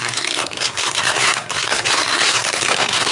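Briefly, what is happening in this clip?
Plastic MRE flameless ration heater bag crinkling and rustling as it is handled and worked open by hand.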